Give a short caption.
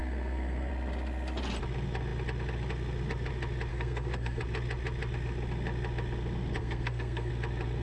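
Excavator's diesel engine running steadily while it works, with light scattered clicks.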